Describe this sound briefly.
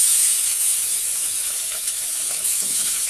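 Chopped onion hitting hot oil in a kadai and frying.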